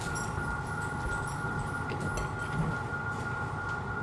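Steady room noise with a constant thin high hum and no distinct event.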